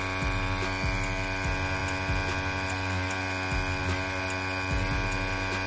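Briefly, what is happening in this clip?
Rhein EM145 'Lipstick' wireless tattoo pen's motor running steadily at lowered voltage, a continuous buzzing hum with a high whine in it, as its 3-round liner needle whip-shades into silicone practice skin.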